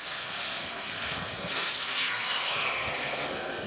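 Turbine engine of a large-scale RC F-16 model jet at high power, a loud jet hiss as the model climbs out after takeoff. It swells as the jet passes, and its pitch falls about two seconds in.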